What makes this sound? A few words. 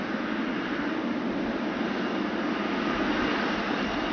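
jet engine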